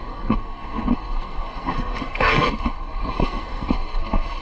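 Water slapping and knocking against a small boat's hull in short, irregular hits, with a larger splash about two and a half seconds in, over a steady hum.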